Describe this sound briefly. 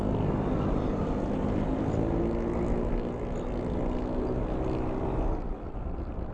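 Motorcycle engine running under way, with wind rumbling on the microphone.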